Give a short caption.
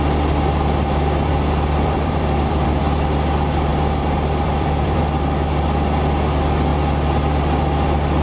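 Cessna 172's piston engine and propeller running steadily: a constant, even drone with no change in pitch.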